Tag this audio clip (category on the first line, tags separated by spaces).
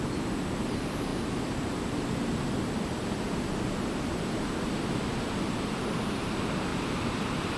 Soundscapes > Nature
modified-soundscape weather-data Dendrophone artistic-intervention data-to-sound nature phenological-recording soundscape field-recording sound-installation raspberry-pi natural-soundscape alice-holt-forest